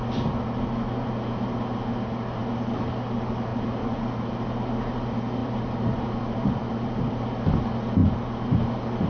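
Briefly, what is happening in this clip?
Steady low electrical hum of a room appliance.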